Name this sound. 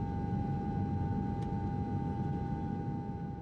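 machine hum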